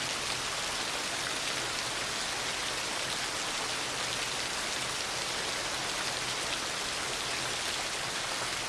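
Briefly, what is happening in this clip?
Heavy rain falling steadily, a dense, even hiss of drops with no let-up and no thunder.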